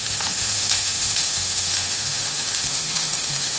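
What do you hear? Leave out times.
Chopped garlic and onions sizzling in hot oil in a pot, with a steady hiss, stirred with a spoon that clicks and scrapes against the pot now and then.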